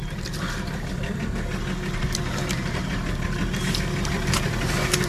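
Steady low rumble of a small outrigger fishing boat's engine idling, with a few light clicks as a conventional fishing reel is cranked.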